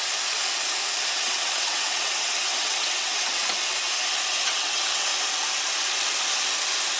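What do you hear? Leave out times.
Kitchen faucet running steadily into a steel pot in the sink, a constant splashing hiss of water.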